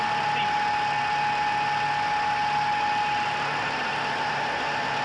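GIDUE MASTER Combat flexographic label press running: a steady mechanical hum with a constant whine and a low throb pulsing roughly twice a second.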